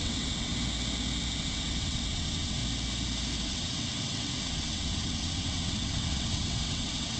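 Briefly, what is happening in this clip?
Jet aircraft engines running steadily, a constant high whine over a low rumble, with no spool-up.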